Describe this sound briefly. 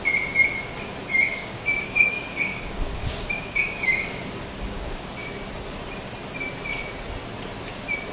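Chalk squeaking on a blackboard as words are written: a run of short, high squeaks in quick succession.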